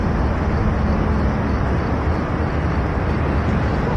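Crickets chirping steadily in a faint, even pulse over a low, constant background hum.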